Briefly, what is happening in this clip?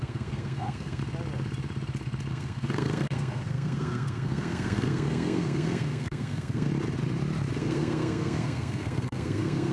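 Dirt-bike engines running and revving as the bikes are ridden through thick mud, the engine note rising and falling with repeated bursts of throttle.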